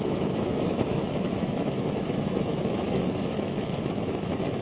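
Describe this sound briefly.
Restored No 42 one-pint Companion brass kerosene blow torch burning, its pressurised burner giving a steady rushing noise.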